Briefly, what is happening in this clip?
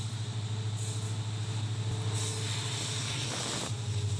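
Diesel locomotive hauling a freight train passing close below: a steady, pulsing engine rumble.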